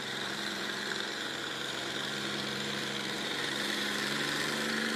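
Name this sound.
tractor engine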